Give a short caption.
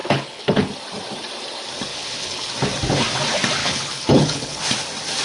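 Kitchen tap running into a sink while things are rinsed and handled, with a few sharp clatters of dishes in the sink.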